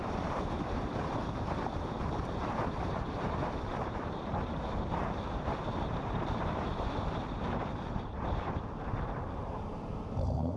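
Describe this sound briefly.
Steady rush of wind and road noise from a vehicle driving along a road at speed.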